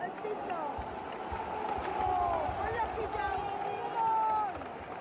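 Football stadium crowd of home fans shouting and calling out together. It swells about one and a half seconds in, and one voice is loudest shortly before the end.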